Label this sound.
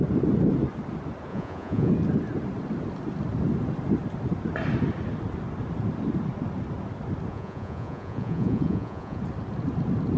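wind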